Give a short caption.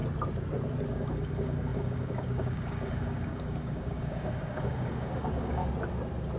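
Water pouring and trickling in a tub of bullhead catfish over a steady low mechanical hum.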